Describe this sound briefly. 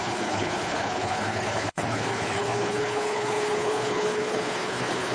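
Diesel engines of Sinotruk Howo 6x4 dump trucks running steadily as the trucks drive past.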